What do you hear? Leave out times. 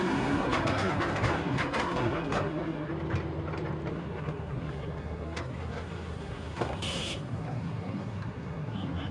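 Hitachi Zaxis 200 excavator's diesel engine running under working load, with scattered clanks and knocks as the bucket digs through earth and debris.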